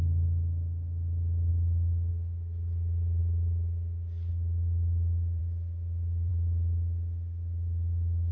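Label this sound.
drone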